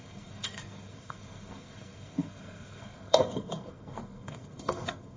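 A cabbage pancake frying faintly in a pan, with a chopstick or spatula clicking down on a plate about half a second in. About three seconds in, a metal lid clatters onto the frying pan, followed by several smaller knocks and taps of kitchenware.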